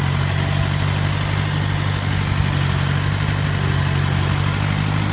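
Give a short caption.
Tractor engine running steadily close by at low revs.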